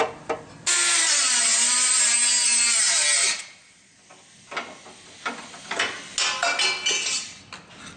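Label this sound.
power tool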